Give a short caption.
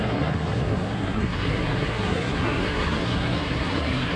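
Dirt bike engine running under the rider, mixed with the engines of the surrounding dirt bikes and quads.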